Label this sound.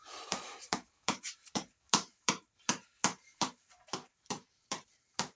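reflex ball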